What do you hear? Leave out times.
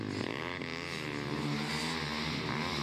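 Pit bike engines racing, revving hard with the pitch dipping and climbing again several times as the riders shift and take the corners.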